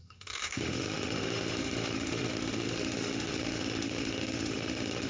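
Maruyama MBS2630 26 cc two-stroke brush-cutter engine, 34 mm bore, pull-started on its recoil starter: it catches about half a second in and then runs steadily.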